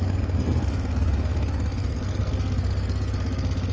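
Motorcycle engine running at low, steady revs, a constant low hum.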